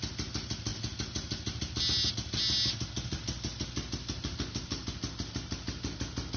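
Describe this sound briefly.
Motorcycle engine idling steadily, its exhaust pulsing evenly and at a constant speed.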